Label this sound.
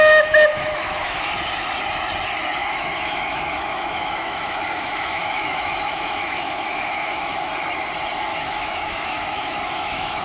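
train whistle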